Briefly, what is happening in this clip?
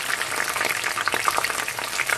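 Chicken pieces deep-frying in a basket of hot oil: a steady, dense crackling sizzle.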